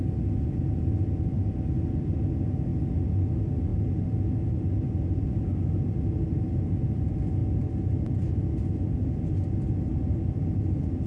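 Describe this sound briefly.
Steady cabin drone of a Boeing 777-300ER climbing after take-off: the low rumble of its GE90 turbofan engines and the rushing airflow, heard inside the cabin.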